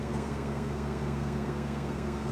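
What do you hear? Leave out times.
Steady low mechanical hum made of several constant low tones, unchanging in level and pitch.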